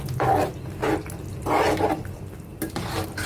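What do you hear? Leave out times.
A silicone spatula stirring thick chicken curry gravy in a pan, with irregular scraping strokes and a couple of sharper knocks against the pan.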